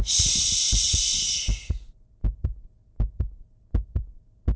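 A heartbeat: low paired lub-dub thumps, steady at about 80 a minute. Over the first two seconds a long hushing 'shhh' starts just after the beginning and lasts about a second and a half.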